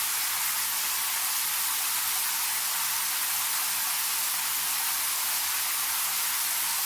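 Handheld shower head spraying into a partly filled bathtub, the spray splashing onto the water surface as a steady, even hiss.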